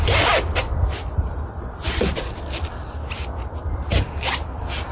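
Sneakers scuffing and pivoting on a wooden deck during footwork: a few short scrapes, about two seconds apart, over a steady low rumble.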